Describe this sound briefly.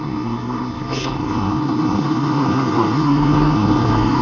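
Royal Enfield Thunderbird 350 Twinspark single-cylinder engine under way, rising in pitch as it accelerates, with wind rush on the microphone.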